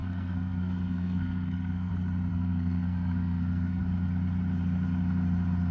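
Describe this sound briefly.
Komatsu D31P crawler dozer's diesel engine running steadily.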